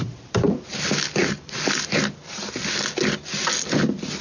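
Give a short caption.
Hands squeezing, poking and kneading thick slime, making rapid crackling clicks and squelches.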